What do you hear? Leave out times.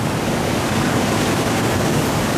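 Ocean surf washing in over a rocky beach.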